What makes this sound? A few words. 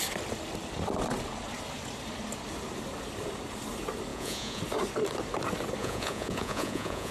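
cardboard box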